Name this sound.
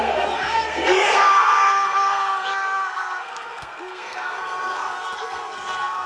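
crowd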